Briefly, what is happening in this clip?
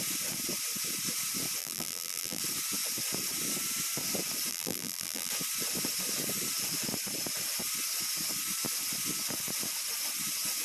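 Electric angle grinder with its disc grinding into the steel frame of a kuliglig hand tractor: a steady hiss of grinding with the motor's whine wavering slightly as the load changes.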